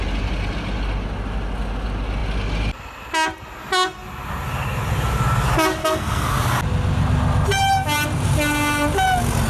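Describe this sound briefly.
A string of two-tone train horn blasts from several different trains, cut together.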